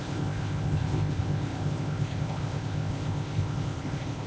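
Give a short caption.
Crab boat's engine running at a steady pitch while underway, heard inside the wheelhouse as a constant low drone.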